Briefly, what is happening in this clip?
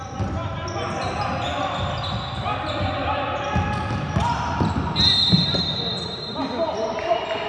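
Basketball bouncing on a hardwood gym floor during play, with players' voices calling out and echoing around the hall.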